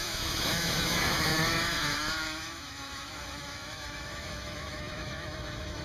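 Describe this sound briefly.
Sport quad ATV engine revving hard as the quad launches off the line and accelerates up a sand hill.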